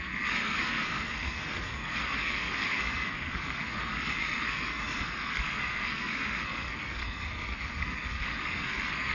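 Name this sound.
wind noise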